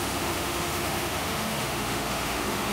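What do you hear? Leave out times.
Large turbocharged diesel engine running loud.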